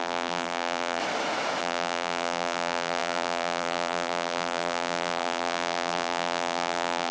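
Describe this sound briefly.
Mountain river rushing over rocks.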